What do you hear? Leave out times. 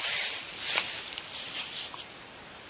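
Rustling of pure-silk fabric being handled, a soft hissing swish with small crackles.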